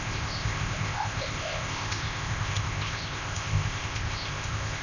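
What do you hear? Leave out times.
Steady outdoor background hiss over a low rumble.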